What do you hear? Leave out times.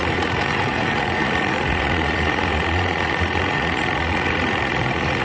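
Costway twin-tub mini washing machine's spin motor running steadily with a hum, the spin basket turning too slowly to spin the clothes dry, which the owner puts down to too much water or too many clothes in it.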